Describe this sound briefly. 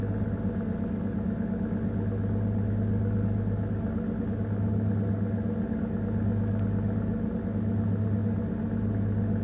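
Small bunker tanker's engine running steadily under way, heard aboard.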